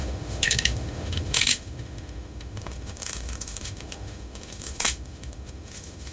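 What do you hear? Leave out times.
Cellophane shrink wrap being torn and peeled off a trading-card deck box. Scattered crackles and clicks come first.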